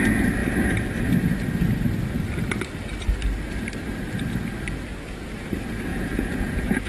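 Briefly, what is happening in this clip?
Muffled underwater noise picked up by a camera in a waterproof housing.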